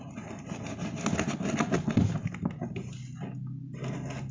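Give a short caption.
A taped cardboard shipping box being opened by hand: packing tape pulled, cardboard flaps rustling and scraping, with sharp knocks.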